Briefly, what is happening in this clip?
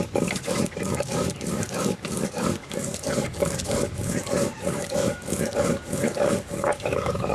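Stone roller rubbed back and forth on a stone grinding slab, grinding spices into a wet paste: a rhythmic grating scrape, stroke after stroke.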